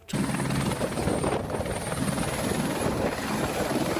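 A real helicopter flying low, with steady rotor chop and engine noise that cuts in abruptly about a third of a second in.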